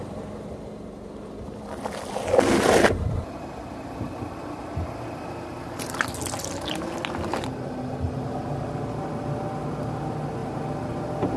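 Car tyre rolling onto a plastic bottle and crushing it: a burst of plastic crackling and cracking about halfway through. A louder noisy burst comes about two and a half seconds in, and a car engine runs steadily underneath.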